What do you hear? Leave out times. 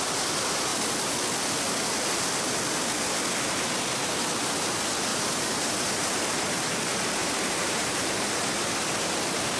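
River water rushing over a waterfall and through white-water rapids, a steady, dense noise of falling and churning water. Its tone shifts suddenly a few times, as the mix of falls and rapids changes.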